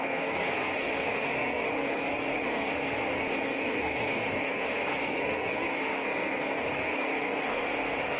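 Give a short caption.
Steady wind rush and road noise from a motorcycle cruising at an even speed on a sealed highway, with a faint engine hum underneath; the sound is heard through a bike-mounted camera's microphone in the wind.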